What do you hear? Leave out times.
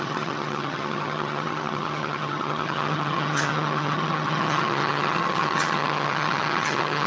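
Diesel railcar moving off from a stand and accelerating, heard from inside the car.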